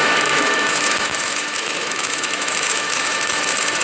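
MIG welding arc crackling steadily as an H beam is tack welded, with a few sharper clicks, over a steady machine hum.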